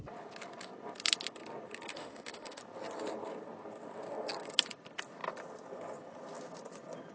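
Scissors cutting through cardstock as the edges of a card panel are trimmed, with the paper rustling as it is handled. A few sharp snips stand out about a second in and again around the middle.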